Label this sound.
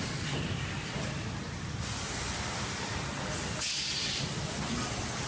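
welding machine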